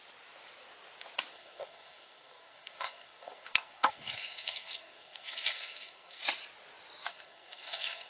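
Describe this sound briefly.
Metal shovel digging into damp soil.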